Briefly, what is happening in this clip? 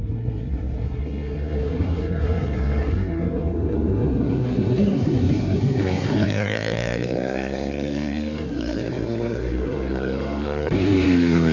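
Sport bike engines at high revs going past on a race track, their pitch rising and falling over and over as the bikes accelerate, shift and slow through the corner.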